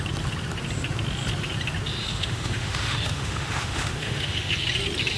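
Water splashing and sloshing as a monkey wades through a muddy pond, over a steady low rumble.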